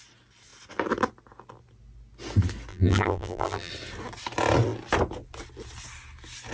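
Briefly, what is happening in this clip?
Big glossy pages of a large hardback book being handled and turned over: a series of short papery rustles and swishes.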